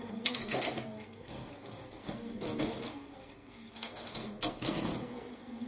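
Plastic model-kit sprues of a 1:72 Hasegawa B-24J Liberator clicking and clattering against each other as they are handled, in three short bursts of clicks.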